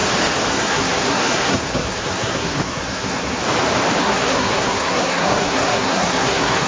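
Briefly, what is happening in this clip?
Whitewater rapids of the Sunwapta River rushing over boulders: a loud, steady noise of churning water.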